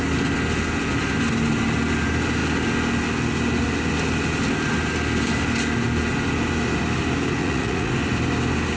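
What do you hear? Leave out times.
ODB LCT650 trailer leaf vacuum running steadily, its engine droning under a constant rush of air as raked leaves are drawn into the intake hose. A few brief faint ticks sound over it.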